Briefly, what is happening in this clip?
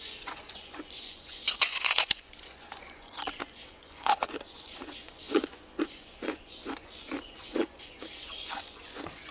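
A bar of crystalline freezer ice bitten and chewed, heard close up.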